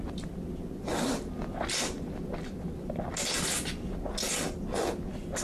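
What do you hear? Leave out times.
Eating sounds of chilled ramen.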